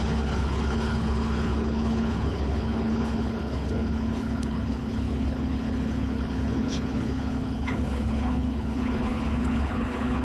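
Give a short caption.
Flatbed tow truck's engine idling steadily, a low even hum with one constant tone.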